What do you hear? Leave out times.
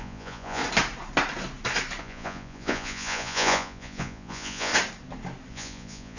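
Trading-card hobby box being opened and its card packs torn open by hand.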